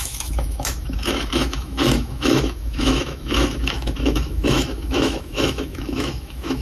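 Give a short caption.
Freezer frost being bitten and chewed, many crisp crunches in quick succession.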